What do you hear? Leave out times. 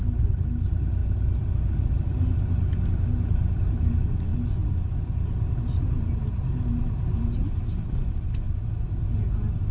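Cabin running sound of an Isuzu Erga city bus under way: a steady low diesel drone with road noise.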